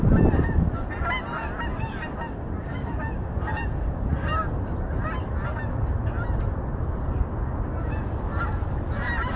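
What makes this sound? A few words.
goose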